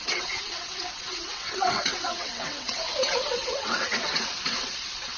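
Sliced onions sizzling in hot oil in a metal kadai, stirred with a flat steel spatula that scrapes and clicks against the pan now and then.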